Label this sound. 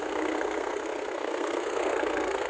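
tractor engine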